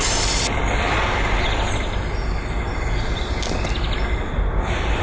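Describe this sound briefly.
Steady low workshop rumble with repeated hissing bursts.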